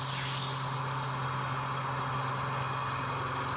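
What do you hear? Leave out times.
MX2 aerobatic plane's piston engine and propeller heard from the cockpit, a loud, steady drone with rushing air noise over it.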